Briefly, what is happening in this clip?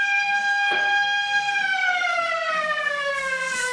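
An emergency alarm siren sounds one long tone that holds steady.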